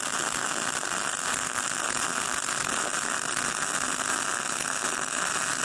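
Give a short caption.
MIG welder running short-circuit beads with a steady crackle: the first bead on DCEP (electrode positive), at 375 in/min wire feed and 21 volts.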